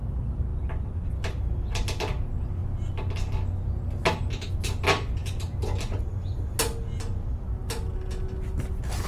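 Scattered clicks and knocks of an aftermarket impact strip being pressed against and snapped onto a Chevy Caprice bumper, with a few louder knocks in the middle, over a steady low rumble.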